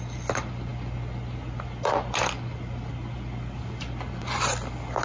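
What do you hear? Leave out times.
Wooden popsicle sticks clicking and clattering as they are laid and dropped onto the cat and the cardboard.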